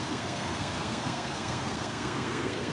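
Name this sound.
stream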